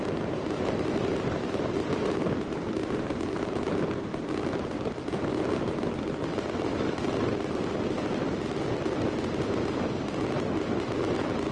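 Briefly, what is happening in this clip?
Aerial fireworks going off in a dense, continuous barrage: bursts and crackling follow each other so fast that they run together without a break.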